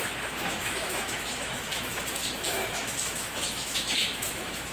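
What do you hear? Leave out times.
Steady rain falling on a surface, an even patter with scattered louder drops.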